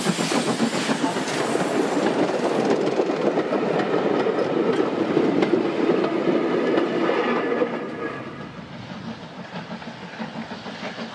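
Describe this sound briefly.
Great Eastern Railway Class Y14 0-6-0 steam locomotive under steam.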